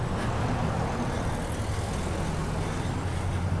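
Town street traffic: cars driving past, a steady low rumble of engines and tyres on the road.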